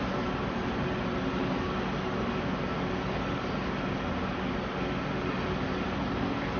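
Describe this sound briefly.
Cat 330D L excavator's diesel engine running steadily at constant speed under working load while it digs and swings.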